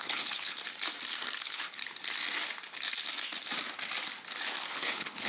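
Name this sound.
plastic bag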